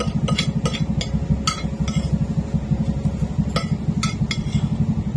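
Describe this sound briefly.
Steady low rumble of a running engine, with scattered light clinks of spoons and forks against plates.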